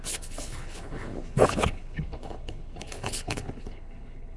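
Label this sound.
car interior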